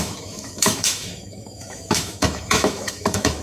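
Spatula knocking and scraping against a pan in about a dozen irregular clicks as thick blended apricot puree is stirred while it cooks down.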